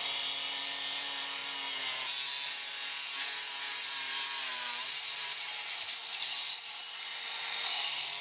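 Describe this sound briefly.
Handheld power tool running under load as it cuts into hard, dusty ground, its motor pitch wavering as the load changes.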